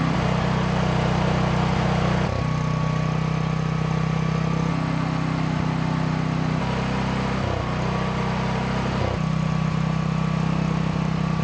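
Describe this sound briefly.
Ryobi EFI generator's 420cc single-cylinder engine running steadily at constant speed, with a thin high whine above the engine note and a few abrupt changes in tone.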